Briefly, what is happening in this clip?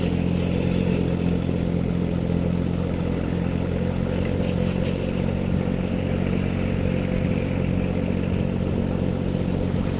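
An engine running steadily with slight shifts in pitch, with a few brief clatters and scrapes.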